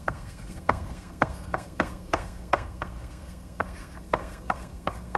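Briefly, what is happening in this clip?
Chalk writing on a chalkboard.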